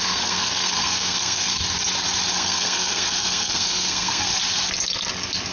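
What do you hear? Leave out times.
Hot oil sizzling as lumpia (spring rolls) go into a pan for deep frying.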